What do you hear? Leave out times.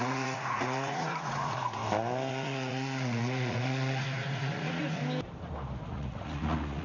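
Opel Astra GSI rally car's engine revving hard past the camera in several separate passes, its pitch climbing and dropping with each gear change and lift of the throttle.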